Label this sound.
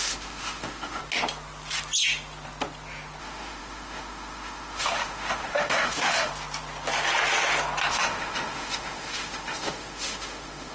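cordless drill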